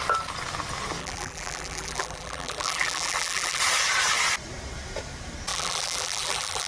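Onions sizzling as they fry in hot oil in a steel karahi, stirred with a wooden spatula that knocks against the pan a few times. The sizzle cuts out abruptly about halfway through and comes back a second later.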